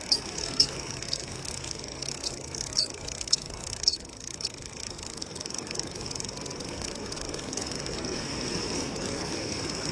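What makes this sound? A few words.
fishing reel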